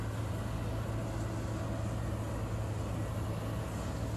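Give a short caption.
Gleaner A76 tracked combine running steadily under load while harvesting soybeans: a deep, even engine hum over the rush of its threshing and header machinery.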